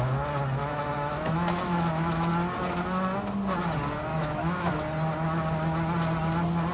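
Rally car engine running hard at high revs on a dirt stage. Its pitch climbs right at the start, dips and recovers about three and a half seconds in and again near the end as the driver lifts and shifts. Sharp ticks of loose stones hit the car throughout.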